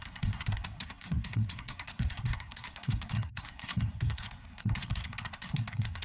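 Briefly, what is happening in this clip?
Percussive edited-in backing track.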